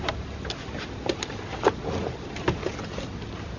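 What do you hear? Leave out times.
Scattered light knocks and clatter of camping gear being set down and packed into a pickup truck bed.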